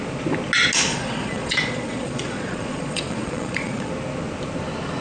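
A spoon clinking against a soup bowl while soup is eaten: two sharp clinks about a second in, then several lighter clinks over the next few seconds.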